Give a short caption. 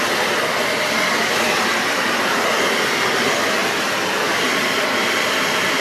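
Dyson Big Ball Animal cylinder vacuum cleaner with an 800-watt motor, running steadily while its turbo-brush floor head is pushed back and forth over carpet.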